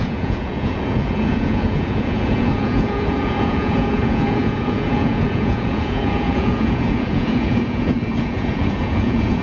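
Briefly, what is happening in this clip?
Indian Railways LHB passenger coaches rushing past at speed: a steady, loud rumble of the train with the wheels clattering on the rails throughout.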